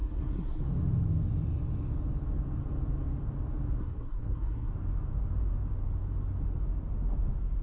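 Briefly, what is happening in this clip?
Car driving at highway speed, heard from inside the cabin.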